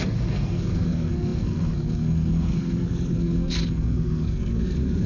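Calico cat purring close to the microphone as it is petted, a steady low rumble.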